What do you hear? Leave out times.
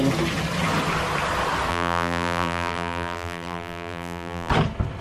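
Water pouring out of a tipped styrofoam cooler box into a metal sink, a steady splashing rush.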